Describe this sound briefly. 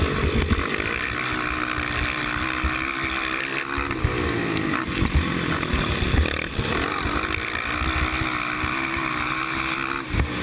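Suzuki LTR 450 racing quad's single-cylinder four-stroke engine revving hard.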